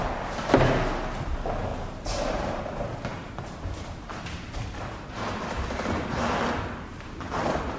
Movements before theater
Ambiance of preparatory movements before a theater rehearsal. 3 people on a creaky linoleum floor, walking. Natural reverb of this quite large yoga room.
ambiance, ambience, background, field-recording, footsteps, movements, noise, people, rehearsal, repetition, theater, walking, yoga